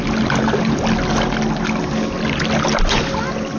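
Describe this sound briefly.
Seawater lapping and trickling among shoreline rocks, full of small clicks, over a steady low engine drone from an approaching ferry.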